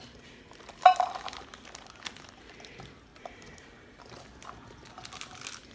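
Fresh cranberries being shaken out of a metal measuring cup onto fudge in a glass baking dish: scattered light taps and clicks, with one sharper, briefly ringing clink about half a second in.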